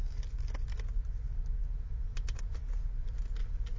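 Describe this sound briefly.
Scattered small clicks and taps of a precision screwdriver and screws as a laptop's CPU fan and heatsink are unscrewed and handled, over a steady low rumble.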